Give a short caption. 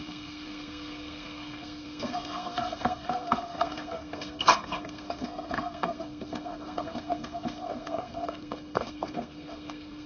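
Wooden spatula stirring and scraping tamarind sauce around a nonstick pan.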